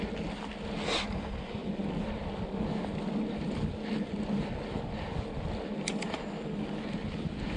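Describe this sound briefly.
Wind buffeting the microphone over the rumble of a mountain bike rolling on a dirt road, with a steady low hum underneath.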